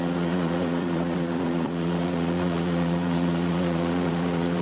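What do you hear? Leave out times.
Cessna 172's piston engine and propeller at full takeoff power, a loud steady drone heard from inside the cockpit through the takeoff roll, lift-off and climb.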